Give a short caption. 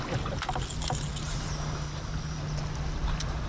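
Fishing kayak under way across open lake water: water rushing along the hull under a steady low hum.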